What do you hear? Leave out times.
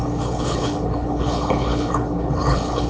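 A person chewing a bitten-off mouthful of a fast-food sandwich, with soft wet mouth sounds and a few small clicks. One sharper click comes late on. A faint steady hum runs underneath.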